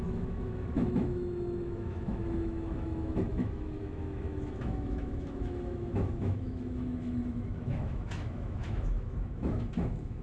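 Electric train's traction motors whining with a slowly falling pitch as it brakes into a station, over a steady running rumble. The wheels knock sharply over rail joints now and then.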